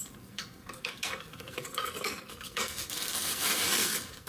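Clear plastic wrapping crinkling and rustling as it is pulled around and off a machine by hand, with scattered light clicks and knocks; the rustling becomes continuous and loudest in the second half.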